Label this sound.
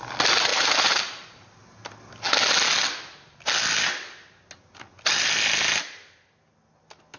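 power tool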